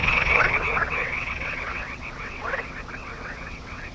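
A chorus of small animals calling, a dense rapid croaking chatter that fades away steadily.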